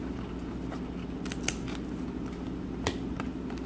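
Glossy basketball trading cards being handled and flipped through in the hands: a few short sharp clicks as the cards slide and tap against one another, the loudest about one and a half seconds in, over a steady low hum.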